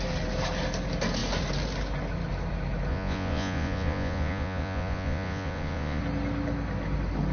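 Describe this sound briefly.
A heavy machine's engine runs steadily under load while a chain drags a thick bundle of cables and wiring out of a bus's underfloor bay, with repeated cracks and snaps as wires and brackets tear loose and scrape.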